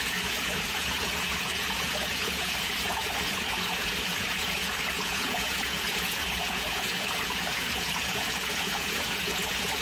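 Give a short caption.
Pond water trickling and splashing in a steady, unbroken stream.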